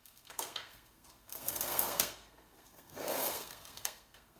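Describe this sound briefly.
Handling noise from cables and float switches being moved around on a wooden tabletop: a few irregular bursts of rustling and light knocks.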